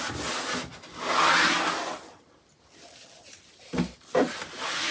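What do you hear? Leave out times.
Microfibre cloth rubbing and scrubbing the bottom of a white laminated drawer in repeated wiping strokes, with a couple of sharp knocks.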